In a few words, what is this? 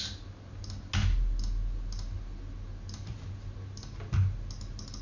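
clicks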